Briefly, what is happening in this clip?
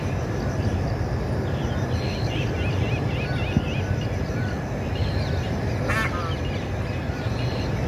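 Birds chirping.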